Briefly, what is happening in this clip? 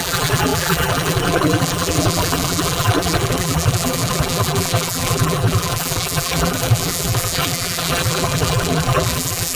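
A motor running steadily at a constant speed.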